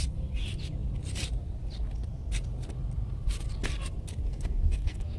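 Scattered light rustles and clicks from seedlings and thin black plastic nursery pots being handled, over a low steady rumble.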